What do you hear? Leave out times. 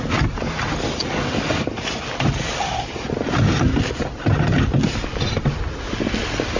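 Scattered clicks, knocks and light scraping of a BMW Business CD player's metal casing being slid out of its slot in an E39 5 Series dashboard.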